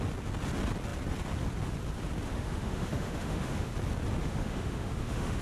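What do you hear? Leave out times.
Wind buffeting the microphone: a steady, dense rushing noise, heaviest in the low end.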